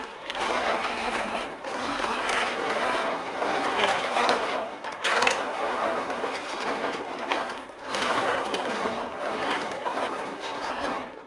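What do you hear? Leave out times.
Toy building blocks being swirled and rubbed together in water: a dense clattering that surges and eases unevenly.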